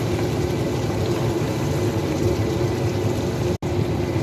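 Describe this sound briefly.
Chicken pieces frying and simmering in sauce in a pot, a steady bubbling sizzle over a constant low hum, with the sound dropping out briefly a few times.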